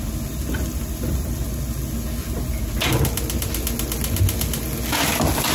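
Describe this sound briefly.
Cookware being handled at a stove: a frying-pan lid is lifted off and set down with clanks, and there are scattered knocks and clinks of utensils and pans.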